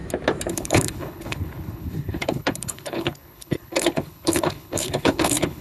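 Hand ratchet with a 14 mm socket clicking in irregular bursts as it loosens a seatbelt's lower anchor bolt, with scattered knocks of the tool against the bolt and trim.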